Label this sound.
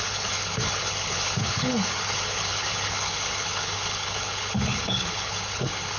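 frying pan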